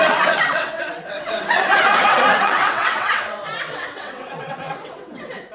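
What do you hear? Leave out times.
Dense chorus of many animals giving short, overlapping chuckling calls.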